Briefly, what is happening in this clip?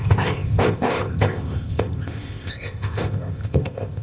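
Footsteps crunching and rustling on a straw-covered floor.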